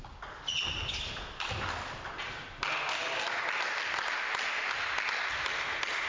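Table tennis rally: a few sharp clicks of the ball off the bats and table over about two seconds. Then steady applause once the point is won.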